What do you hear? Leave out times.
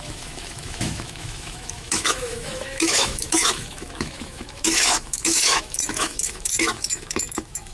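A metal spatula stirring and scraping thick masala in a kadai over a steady sizzle of the paste frying in oil, which has just begun to separate from the masala.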